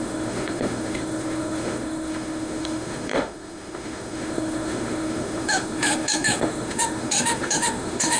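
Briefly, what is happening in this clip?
A husky chewing a squeaky rope toy.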